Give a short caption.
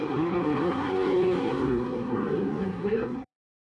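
Mini sprint car engines running hard on a dirt oval, their pitch rising and falling as the cars go round.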